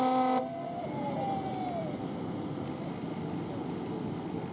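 Ship's horn sounding one steady blast that cuts off abruptly about half a second in, followed by a steady background of noise.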